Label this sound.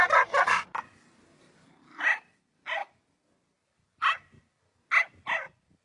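animal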